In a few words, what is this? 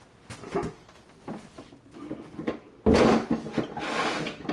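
metal cover plate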